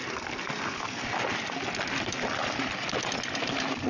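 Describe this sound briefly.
Spring water pouring from a stone spout and splashing into a rock basin: a steady trickle with irregular small splashes.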